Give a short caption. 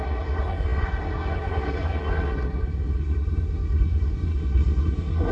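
Approaching freight locomotive sounding its multi-chime air horn.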